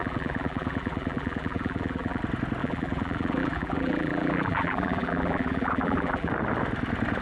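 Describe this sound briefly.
Dirt bike engine heard from the rider's own machine, revs rising and falling over rough off-road ground, with knocks and rattles from the bike.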